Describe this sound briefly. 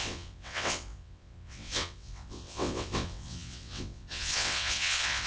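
Paper banknotes being handled and counted by hand.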